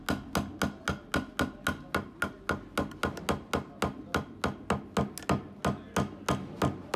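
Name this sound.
pliers tapping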